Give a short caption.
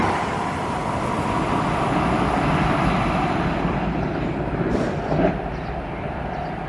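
A train passing along the line.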